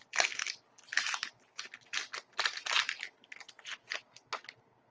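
Trading cards and their pack wrapper being handled: a quick series of short rustles and scrapes as cards slide against one another, stopping shortly before the end.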